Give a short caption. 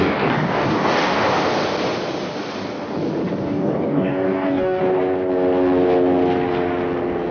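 Film battle soundtrack of an air raid: aircraft engines, explosions and gunfire, loud and continuous throughout.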